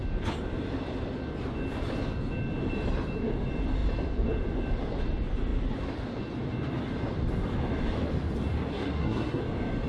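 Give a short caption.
BNSF freight train cars rolling past steadily: a continuous heavy rumble with wheels clacking over the rail joints.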